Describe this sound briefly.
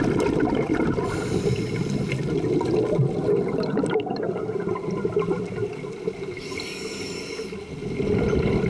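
Scuba diver breathing through a regulator underwater.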